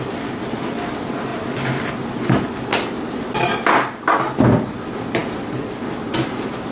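Kitchen knives clinking and knocking against a metal baking sheet and against each other while cookie bars are cut. There is a cluster of sharp knocks about halfway through and a few single clicks later.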